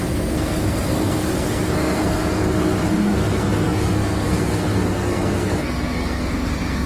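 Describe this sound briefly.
Tractor engine running steadily, powering a tractor-mounted sugarcane harvester as it cuts and feeds standing cane.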